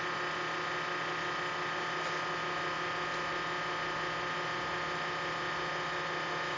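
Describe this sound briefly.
Enerpac hydraulic power unit of a Parker 83C-001 hose crimper running steadily through a crimp cycle, a continuous machine hum with several fixed tones.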